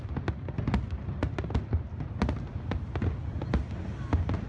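Aerial fireworks bursting: a sudden loud report, then an irregular run of many sharp cracks over a continuous low rumble of booms.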